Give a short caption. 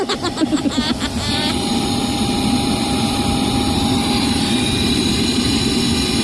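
Shop-Vac wet/dry vacuum running steadily, its motor whining and air rushing through the hose as it is used as a leaf blower.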